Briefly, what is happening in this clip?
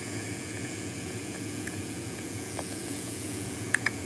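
Steady hiss and hum of vacuum suction drawing through a Büchner funnel during vacuum filtration, with sharp clinks of glassware throughout.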